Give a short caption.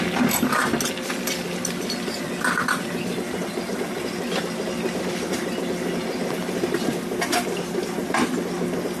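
Scattered clinks and clatters of metal utensils and containers at a toast-shop griddle, over a steady kitchen hum and a light sizzle of butter on the flat-top griddle.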